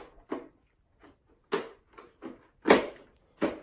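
Hard plastic clicks and knocks from a Nerf Rival blaster and its ball magazine being handled and fitted together, about five sharp strokes with the loudest a little before three seconds in.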